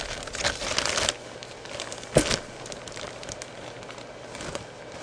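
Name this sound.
plastic bag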